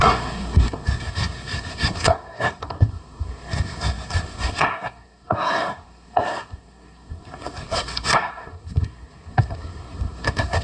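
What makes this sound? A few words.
food preparation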